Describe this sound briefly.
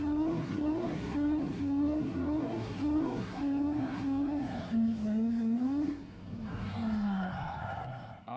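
Nissan 350Z's swapped VQ35HR V6 held at high revs through a burnout, with the rear tyres spinning.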